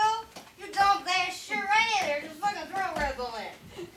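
A high-pitched voice talking, its pitch swooping up and down.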